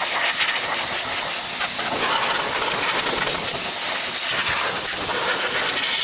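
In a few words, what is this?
air blow gun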